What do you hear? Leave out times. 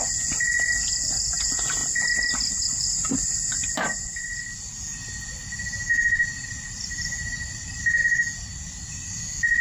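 Steady high-pitched insect chorus, crickets among it.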